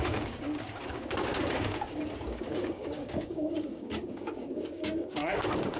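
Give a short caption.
Domestic pigeons cooing with repeated low calls, broken by a few short rushes of noise.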